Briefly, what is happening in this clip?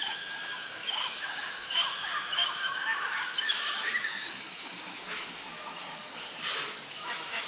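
Amazon rainforest ambience: a steady high-pitched insect drone throughout.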